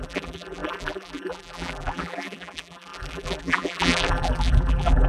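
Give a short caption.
Packraft paddle strokes on calm river water: small splashes, drips and light knocks.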